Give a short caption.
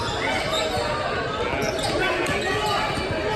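A basketball bouncing on a hardwood gym floor during a game, mixed with the voices of players and spectators in a large hall.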